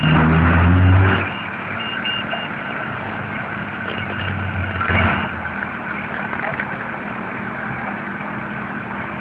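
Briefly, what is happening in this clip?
Road traffic.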